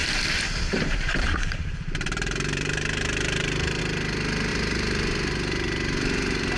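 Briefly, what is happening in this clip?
Go-kart engine heard onboard at racing speed, its pitch rising and falling with the throttle through the corners, over a steady hiss of wind and spray from the wet track.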